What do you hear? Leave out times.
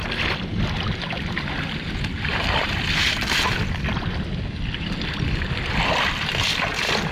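A long-handled mesh scoop dredging broken ice and slush out of water in a hole cut in lake ice: a few irregular scrapes and sloshes of ice chunks, over a steady rumble of wind on the microphone.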